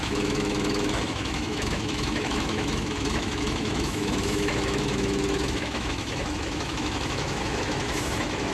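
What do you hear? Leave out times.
Diesel engine of a Shakti-15 pick-and-carry mobile crane running steadily, with a hum that changes pitch at times as the crane is worked.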